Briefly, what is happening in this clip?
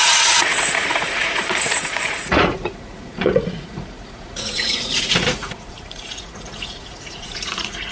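Rice grains poured into a stainless steel bowl and running water splashing as the rice is rinsed.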